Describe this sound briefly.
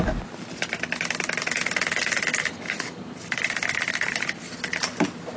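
A stick stirring acrylic paint being thinned with Floetrol and water in a red plastic cup: rapid, fine clicking and scraping of the stick against the cup wall in two spells, sped up to double speed.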